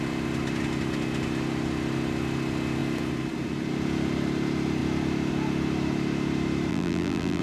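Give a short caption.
An engine running at a steady speed.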